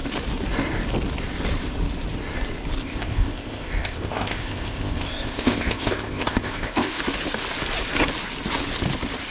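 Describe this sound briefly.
Riding noise from a YT Izzo trail mountain bike on a dirt trail: wind buffeting the microphone and the tyres and frame rattling over the ground.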